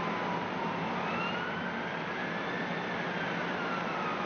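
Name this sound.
siren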